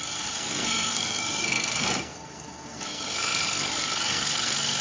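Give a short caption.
Homemade wooden lathe running on its electric motor, spinning a wooden bowl while a hand-held turning tool cuts into it.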